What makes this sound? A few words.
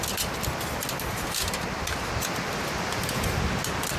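folding table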